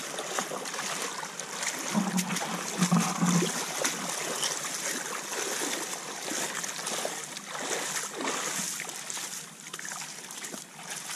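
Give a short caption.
Shallow seawater lapping and trickling over shoreline rocks.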